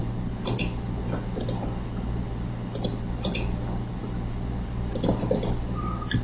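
A computer mouse clicking faintly, a dozen or so sharp clicks at irregular intervals, some in quick pairs, as shapes on a slide are selected, right-clicked and pasted.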